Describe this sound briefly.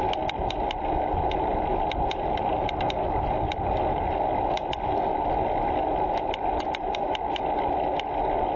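Steady riding noise picked up by a bicycle-mounted action camera: wind and tyre rumble with frequent small clicks and rattles.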